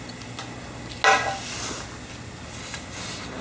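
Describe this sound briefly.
A smartphone set down on a glass tabletop.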